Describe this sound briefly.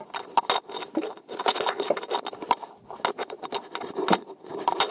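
Irregular footsteps on a stone path and steps.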